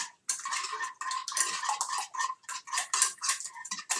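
A utensil scraping and clinking rapidly against a frying pan, about three or four strokes a second, as eggs are beaten and scrambled in the pan.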